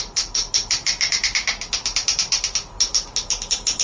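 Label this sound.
paintbrush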